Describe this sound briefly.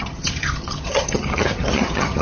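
Close-miked eating of Samyang Buldak fire noodles: chewing and wet mouth clicks.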